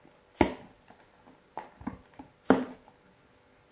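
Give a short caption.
Fingers handling a cardboard sticker display box and picking at its tear tab: faint rustling and scratching.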